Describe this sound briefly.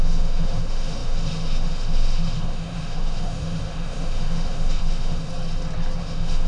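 Vehicle engine running steadily at low speed, a constant low drone with a steady hum, heard from a camera mounted on a pickup truck's hood.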